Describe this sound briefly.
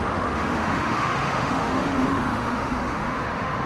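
Road traffic: cars passing one after another on a nearby road.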